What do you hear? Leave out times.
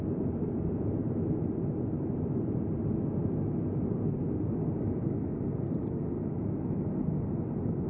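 Steady cabin noise of a Boeing 787-9 airliner in flight: an even rush of engine and airflow noise heard from inside the cabin.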